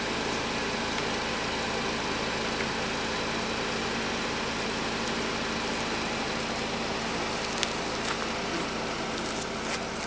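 Vehicle engine idling steadily, a low even hum, with a couple of faint clicks near the end.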